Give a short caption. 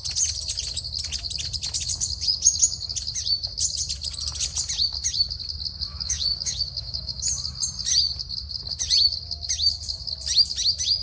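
Sunbirds chirping and twittering.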